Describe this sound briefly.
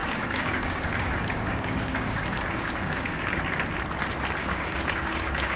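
A crowd clapping and applauding, a dense, even patter of many hands with no break.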